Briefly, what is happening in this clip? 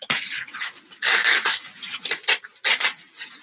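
Paper being handled and torn against a metal straightedge ruler: light paper clicks and rustles.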